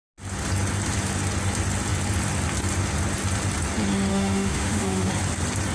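Egg, tomato and onion frying in olive oil in a stainless steel pan: a steady sizzle, with a low steady hum beneath it.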